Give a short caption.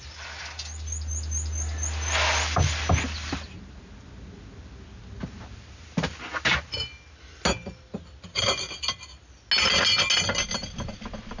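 Cast-iron hob rings on a brick wood stove's cooktop being lifted and set down: a few sharp clinks.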